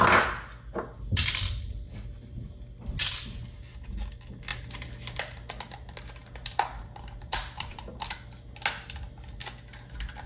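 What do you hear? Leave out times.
Small-parts handling while taking apart a plastic night light: a precision screwdriver working tiny tri-wing screws, the screws and driver clicking and clinking against the parts tray and desk, and the plastic housing knocking and scraping. Scattered sharp clicks and rattles.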